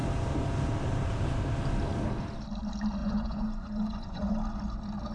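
Wind and water rushing past a boat underway, an even noise. About halfway through it changes abruptly to muffled underwater sound inside a bait livewell: water circulating, with a steady low hum.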